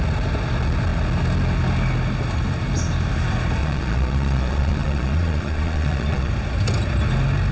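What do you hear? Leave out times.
Jeepney engine running as the vehicle drives, its pitch shifting up and down with the revs over steady road noise, heard from inside the cab.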